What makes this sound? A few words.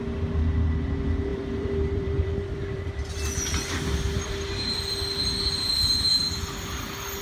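train wagons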